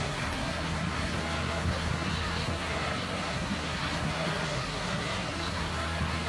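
Level crossing warning bells ringing steadily and faintly while the barriers are down, over a low steady rumble.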